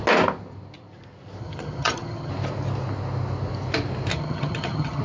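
A sharp knock, then two fainter clicks about two and four seconds in, over a steady low hum.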